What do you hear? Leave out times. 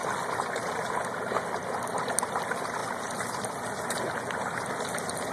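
Hot oil bubbling and sizzling hard around a whole turkey in a deep-fryer pot, a steady frothy hiss with faint scattered pops.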